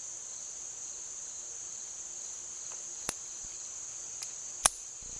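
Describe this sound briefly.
A steady, high-pitched chorus of insects, with a few sharp clicks and taps from handling a flintlock muzzleloader as a patched ball is seated at the muzzle.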